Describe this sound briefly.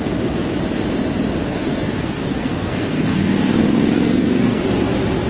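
Triumph Scrambler 900's parallel-twin engine running, its note swelling and rising several times as the throttle opens, over a steady rush of noise.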